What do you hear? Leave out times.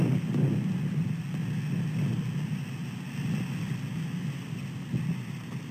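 Wind buffeting the nest camera's microphone: a steady low rumble that swells and eases in several gusts.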